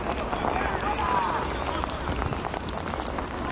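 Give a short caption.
Players and spectators shouting at intervals during a football match, over a steady outdoor rumble, with a few short sharp knocks.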